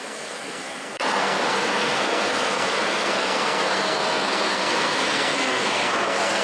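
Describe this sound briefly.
Heavy construction machinery at work: the diesel engines of a hydraulic excavator and tipper trucks running steadily.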